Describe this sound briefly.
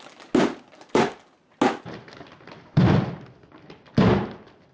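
Air holes being stabbed into a gift-wrapped cardboard shoebox.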